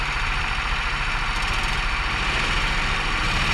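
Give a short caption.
Go-kart engines idling together on the grid, a steady running sound.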